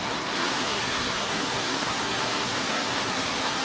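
Waterfall cascading down a rock face into a pool, a steady rushing of falling water.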